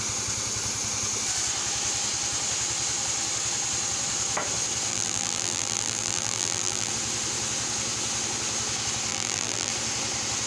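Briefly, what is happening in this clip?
Sawmill band saw running steadily: a constant machine drone with a high, even whine over it.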